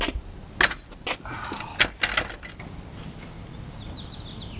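Metal clanks and rattles of a Corbeau racing seat's steel slider brackets as the seat is worked loose and lifted out of the car. There are several sharp knocks in the first half over a low rumble, and a run of short high chirps near the end.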